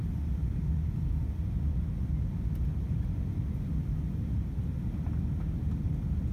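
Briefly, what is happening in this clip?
Steady low rumble of an Airbus A320's IAE V2500 engines and airflow inside the cabin during descent, with the spoilers raised as speed brakes.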